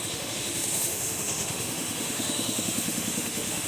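A motor vehicle engine idling, a steady fast low pulse that is clearest in the second half, with voices in the background.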